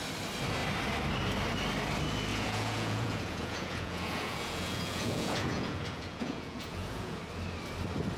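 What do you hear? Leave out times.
Linde reach stacker's diesel engine running steadily while it handles a container with its raised boom and spreader.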